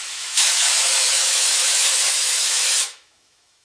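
Compressed air blowing through the four-nozzle head of an e-Gun spray-chrome plating gun, pushing the rinse water out of the lines and nozzles. A faint hiss swells about half a second in to a loud, steady hiss, which cuts off suddenly about three seconds in.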